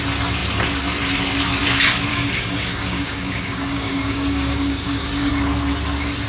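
Light scrapes and taps from a soldering iron working on a small circuit board while a reed switch is desoldered, the sharpest scrape about one and a half seconds in, over a steady low hum.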